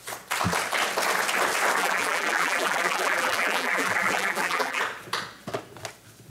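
Audience applauding: many people clapping at once, starting about half a second in and dying away near the end.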